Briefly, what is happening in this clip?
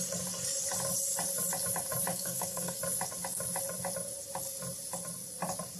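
Curry masala sizzling in oil in a wok as whisked yogurt is stirred in with a silicone spatula.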